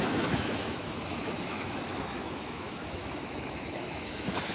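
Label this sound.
ocean waves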